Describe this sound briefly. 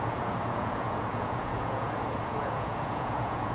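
A cricket trilling steadily in an even, pulsing high note, over a steady low hum and a dull background murmur.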